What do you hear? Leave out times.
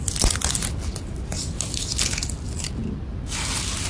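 Fingers rubbing, bending and snapping dry straw stalks close to the microphone: a crisp crackling rustle with sharp snaps of breaking stalks.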